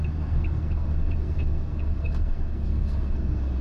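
Diesel cargo van heard from inside the cab while driving slowly in city traffic: a steady low engine drone with road noise. A light regular ticking, roughly in pairs, runs along with it and stops a little past two seconds in.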